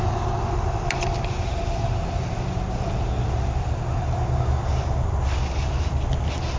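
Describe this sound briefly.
Baitcasting reel being cranked to retrieve a fast-worked chatterbait, under a steady low rumble of handling noise on the hand-mounted camera, with a few sharp clicks.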